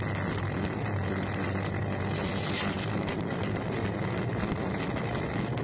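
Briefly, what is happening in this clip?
Formula 1 tunnel racing boat's V6 two-stroke outboard engine running hard, loud and steady over heavy wind noise on the microphone.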